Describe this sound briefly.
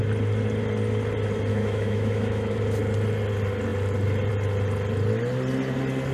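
Small outboard boat motor running steadily while under way.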